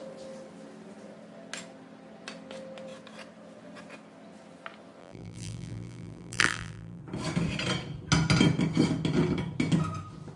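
Light clicks and scrapes of chopped vegetables being swept off a plastic cutting board. Then metal pans clatter on a gas stove's iron grate: a sharp knock about six and a half seconds in, then a run of clanking from about seven and a half to ten seconds in as an aluminium wok is set down on the burner.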